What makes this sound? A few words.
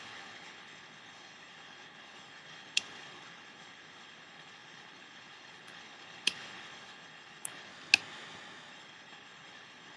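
loom bands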